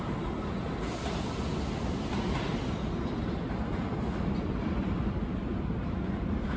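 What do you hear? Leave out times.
New York City Subway B train of R68-series cars pulling out of the station into the tunnel: a steady low rumble of wheels on the rails.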